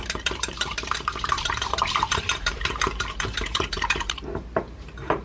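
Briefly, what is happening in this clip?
Eggs cracked against a glass mug and beaten with a small wire whisk.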